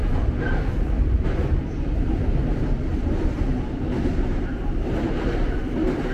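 Seoul Subway Line 8 train running through a tunnel, heard from inside the car: a steady, loud low rumble of wheels on rail and traction motors.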